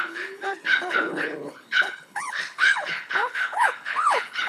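Young Border Collie puppy whining repeatedly: a string of short high calls, each rising and then falling, coming quickly one after another through the second half.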